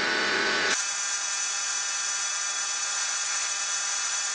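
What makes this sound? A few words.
electrical hum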